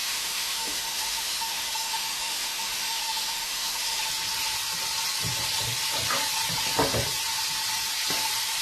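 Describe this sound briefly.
Prawns and olive oil frying in pans on a gas hob, a steady sizzle with a faint steady whine under it and a few light knocks of utensils.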